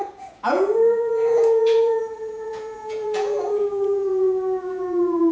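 A man imitating a wolf howl: one long call that swoops up about half a second in, holds for about five seconds, and sinks slowly in pitch near the end.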